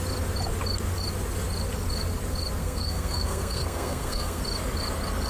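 A cricket chirping in short, even pulses, about three a second, over the faint hum of honeybees from the open hive.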